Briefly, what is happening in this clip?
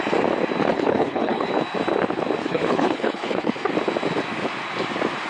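Twin jet engines of a Boeing 767-300ER at taxi power.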